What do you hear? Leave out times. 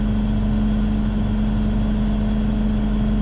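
Tractor engine running steadily, driving the augers of a feed mixer wagon.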